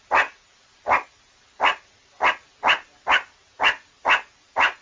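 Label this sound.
meerkat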